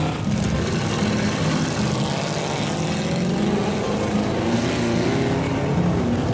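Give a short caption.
Lifted square-body Chevrolet mud truck's engine revving hard as it plows through a mud pit, its pitch rising and falling, over a steady wash of spraying mud and water.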